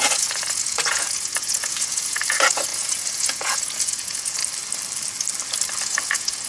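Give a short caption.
Flour-and-egg coated pork neck chop deep-frying in peanut oil in an aluminium mess tin: a steady high sizzle, broken by sharp pops and clicks at uneven times.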